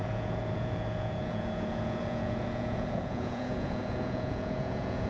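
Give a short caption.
Motorcycle engine running at highway speed, heard from the rider's onboard camera with heavy wind rush.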